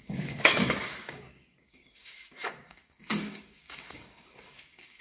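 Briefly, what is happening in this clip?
Footsteps and scuffs on a concrete floor, coming irregularly.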